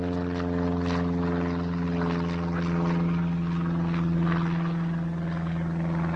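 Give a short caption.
Single-engine propeller light aircraft flying overhead.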